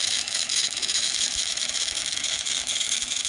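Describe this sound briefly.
Electric arc welding on steel plate: the arc's steady crackle and sizzle, going on without a break.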